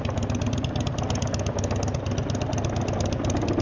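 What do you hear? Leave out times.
US Army CH-47F Chinook tandem-rotor helicopter flying low overhead, its rotors beating rapidly and loud without a break.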